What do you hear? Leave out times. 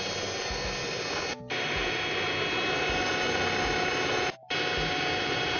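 Cornell electric hand mixer running steadily on its stand, its beaters whirring through a pale-yellow mixture, with two short gaps in the sound.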